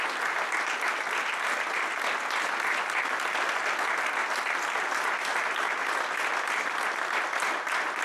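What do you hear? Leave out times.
Long, unbroken applause from an audience, many hands clapping.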